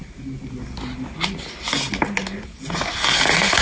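Clear plastic file pockets crinkling and clicking as a file section is handled and slid into the clear book's rail. A child's voice is faint in the background.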